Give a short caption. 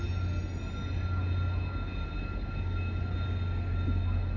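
A VIA Rail passenger train rolling slowly through a covered station.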